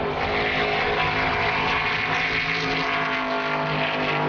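IndyCar racing engine at high, steady revs, its pitch shifting slightly about three and a half seconds in; it cuts off near the end.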